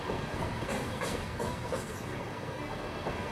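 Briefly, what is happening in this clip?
Empty coal hopper cars rolling slowly by on steel wheels: a steady rumble and rattle of wheels on rail with irregular clicks and clacks, and a thin steady squeal above it.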